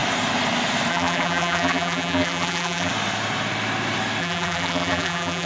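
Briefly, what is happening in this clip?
Diesel engine of a John Deere 764 high-speed dozer running, with its reversing alarm beeping steadily.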